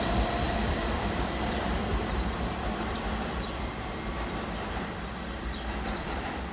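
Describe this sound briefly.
R160B subway train pulling away and receding, its rumble fading steadily.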